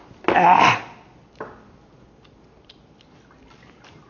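A man's short vocal outburst about half a second in, then a faint click and near silence with a few light ticks.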